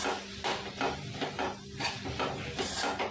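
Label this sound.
spoon in wok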